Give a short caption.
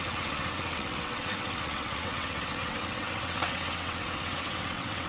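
Honda Dio scooter's small two-stroke engine idling steadily. The owner still suspects something is not quite right with its carburettor.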